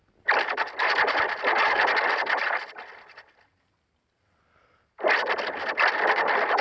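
Effects-processed logo sound played twice, each time a harsh, noisy burst of about two seconds that fades out.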